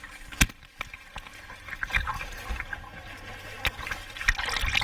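Pool water splashing as a child swims: irregular splashes and sloshing, with one sharp splash about half a second in and the busiest splashing near the end.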